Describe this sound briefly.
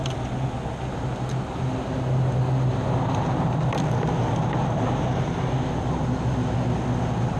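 An engine running steadily with a low hum, its pitch shifting only slightly.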